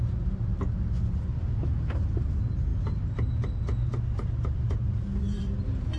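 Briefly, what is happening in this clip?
Steady low rumble of street traffic.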